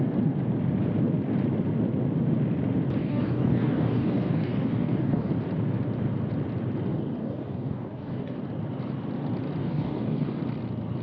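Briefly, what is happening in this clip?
Moving motorcycle: a steady rush of wind on the microphone mixed with engine and road noise while riding.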